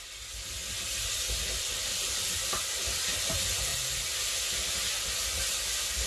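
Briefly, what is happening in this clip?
Onion, garlic and ají sofrito frying in oil in a stainless steel pot.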